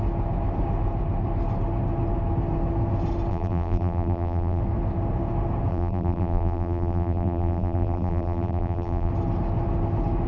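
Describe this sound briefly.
John Deere 550K crawler dozer's diesel engine running steadily under grading load.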